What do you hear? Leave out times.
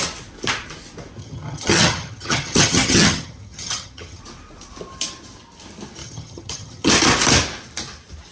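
Bike shipping box being cut and pulled open by hand: irregular knocks, thumps and scrapes of packaging being handled.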